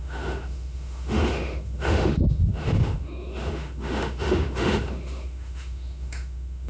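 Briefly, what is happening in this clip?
Clear plastic tube being handled and slid over a metal table-saw top against a jig: irregular rubbing and scraping.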